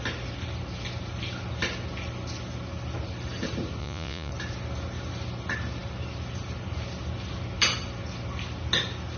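A metal utensil stirring macaroni and cheese in a ceramic bowl: soft scraping and light clinks against the bowl, with a few sharper clinks about one and a half seconds in and twice near the end. A steady low hum runs underneath.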